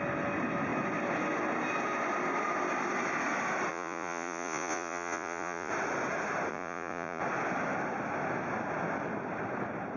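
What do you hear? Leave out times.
Airbus A380-841's four Rolls-Royce Trent 970 turbofans at takeoff thrust, growing steadily louder as the jet rolls and lifts off.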